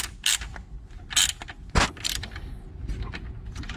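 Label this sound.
ratchet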